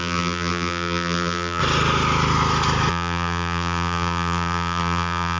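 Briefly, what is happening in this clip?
Engine of a 10.5 hp three-wheeled 'Bullet' mini tractor running steadily.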